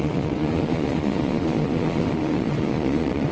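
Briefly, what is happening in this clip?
Steady cabin noise of an Airbus airliner in flight, heard inside the cabin at a window seat over the wing: the even drone of the jet engines and rushing air, with a constant held hum.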